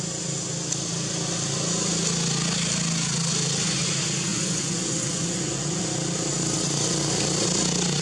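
A small engine running steadily, its hum slowly growing a little louder, over a constant hiss.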